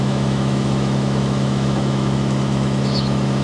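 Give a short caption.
A steady, loud motor or engine hum, unchanging throughout.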